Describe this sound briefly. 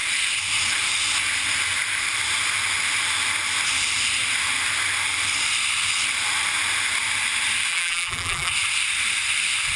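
Loud, steady rush of freefall wind buffeting the skydiver's camera microphone.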